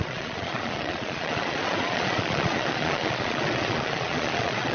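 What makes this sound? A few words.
rain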